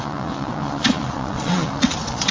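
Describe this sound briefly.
Ice screw being turned into waterfall ice.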